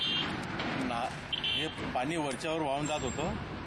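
A man talking in a conversational interview, with two brief high-pitched tones in the first two seconds.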